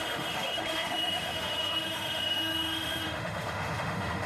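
Dynapac CC102 tandem road roller's diesel engine running steadily as the roller drives off. A steady high-pitched tone sounds over it for about three seconds, then stops.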